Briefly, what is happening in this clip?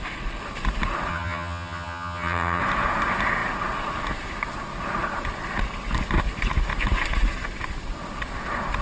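Steel hardtail mountain bike rolling fast over a rutted dirt trail: tyres crunching on the dirt and the bike rattling over bumps, with wind on the microphone.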